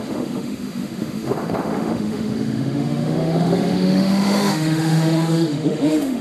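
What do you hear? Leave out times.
A stream of motorcycles riding past, several engines overlapping, each revving up through the gears so the engine notes keep rising and falling.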